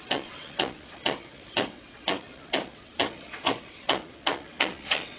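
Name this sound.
hammer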